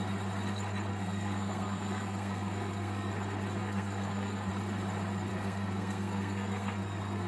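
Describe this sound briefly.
Lathe running with a steady hum while an 8.5 mm drill bit, fed from the tailstock, drills into the workpiece.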